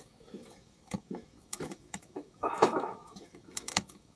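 A small portable metal wood stove being tended with tongs: scattered light clicks and knocks, with a louder clank a little under three seconds in, over the crackle of the burning wood and coal.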